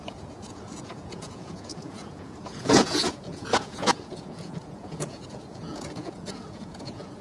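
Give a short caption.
Hand chisel carving a wooden spoon bowl.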